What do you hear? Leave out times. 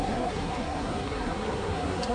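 Taxi engine and road noise heard from inside the cabin while driving slowly in town traffic.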